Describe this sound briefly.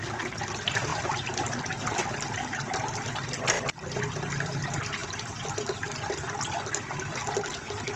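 Water from a koi pond fountain pouring and splashing steadily into the pond, a continuous trickle with small crackling splashes.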